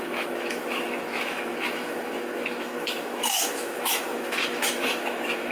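Raw celery stick bitten and chewed: a loud sharp crunch a little past halfway, a smaller crunch just after, and faint crisp chewing crackles around them.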